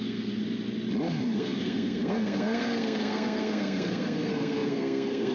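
Two sport bike engines running at a drag start line, revved repeatedly, so the pitch rises and falls several times over a loud steady run.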